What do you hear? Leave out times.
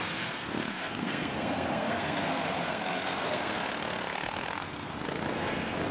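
Several enduro motorcycle engines revving at once, their pitch rising and falling as the bikes struggle through deep mud.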